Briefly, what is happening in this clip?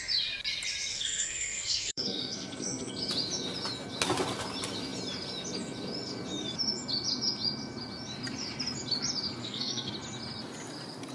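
Songbirds singing and chirping in a dense, overlapping chorus.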